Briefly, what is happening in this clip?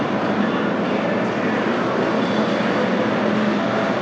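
NASCAR Cup Series stock cars' V8 engines running around the track as the field passes, a steady unbroken wash of engine noise.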